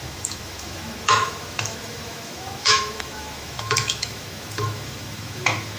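A knife knocking and scraping against a stainless steel bowl while it stirs and pushes mozzarella curd through hot water: about eight irregular taps, a few ringing briefly, with small water sounds.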